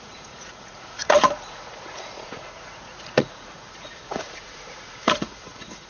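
Split firewood knocking and clunking as pieces are picked up and laid into a steel fire ring: a few sharp wooden knocks about two seconds apart, the loudest about a second in.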